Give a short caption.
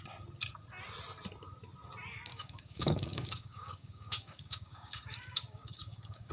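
Close-up eating sounds of fried rabbitfish (kitong) being picked apart with the fingers and eaten: a run of small clicks and crackles.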